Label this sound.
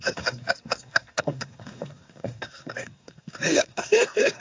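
laughter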